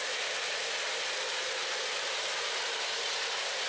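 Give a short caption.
O-gauge three-rail model trains running close by: a steady whirring rumble of metal wheels on the track and the electric motors.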